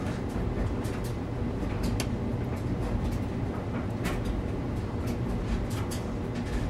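Small screwdriver tip picking and scraping at a split retainer on a VCR tape-loading gear shaft, making irregular light clicks over a steady low hum.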